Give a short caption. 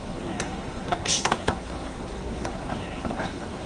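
Hands working stiff wires into a plastic screw-terminal block on a relay module, close to the microphone: scattered small clicks and short rustles at irregular times over a steady low hum.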